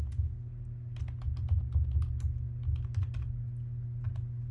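Computer keyboard keystrokes: a run of quick, irregular key clicks as a search phrase is typed, over a steady low hum.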